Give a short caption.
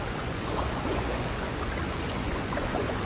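Steady high-pitched insect chorus over water lapping at a wooden pier.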